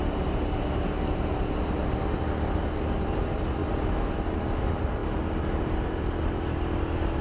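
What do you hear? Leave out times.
Royal Enfield Interceptor 650's parallel-twin engine running at a steady cruise through Scorpion aftermarket exhausts, with a slowly drifting engine note over heavy wind rush on a helmet-mounted microphone.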